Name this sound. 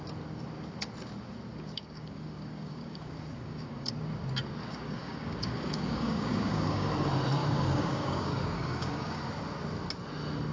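hand tool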